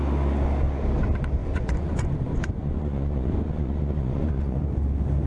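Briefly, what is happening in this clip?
Trane Odyssey heat pump outdoor unit running in heat mode, just kicked on: a steady low hum under the rush of air from its condenser fan.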